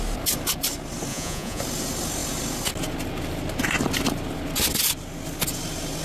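Short hisses of compressed air from an air chuck pressed onto a lawn tractor tire's valve stem, inflating the tire in quick bursts, about seven over the few seconds, one with a sharp click.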